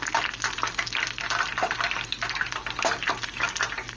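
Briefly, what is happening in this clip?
Basil leaves deep-frying in hot oil in a small pot, a steady sizzle full of quick crackling pops.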